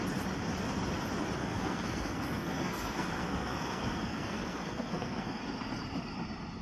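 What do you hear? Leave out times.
A diesel locomotive hauling a freight train passes close by.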